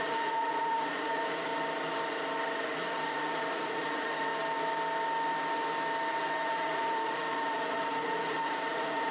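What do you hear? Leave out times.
Micro-hydro unit of a small single-jet vertical-axis Pelton turbine with a directly coupled permanent-magnet synchronous generator, about 1.5 kW, running steadily under test.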